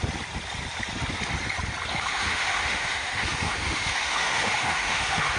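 Small sea waves washing in over a rocky, pebbly shore. The wash swells over a few seconds and breaks into froth near the end.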